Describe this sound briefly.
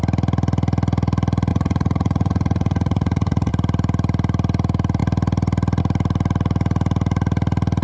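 Royal Enfield Classic single-cylinder motorcycle engine running on the move, mixed with wind noise.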